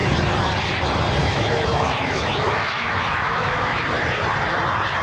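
Super Salto jet sailplane's small jet engine running at takeoff power as it lifts off and climbs past: a steady jet rush whose hiss sweeps up and down as the aircraft moves by.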